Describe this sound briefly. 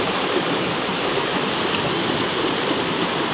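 River water rushing and churning over rocks in a rapid: a steady, unbroken splashing rush.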